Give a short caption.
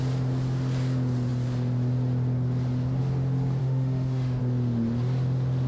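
Jet ski engine running at a steady speed under way.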